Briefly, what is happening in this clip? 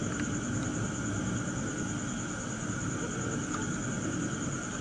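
Night insects trilling steadily at a high pitch over a faint low rumble.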